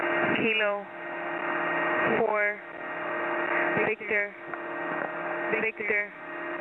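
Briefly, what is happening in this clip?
Shortwave radio static from a single-sideband HF receiver.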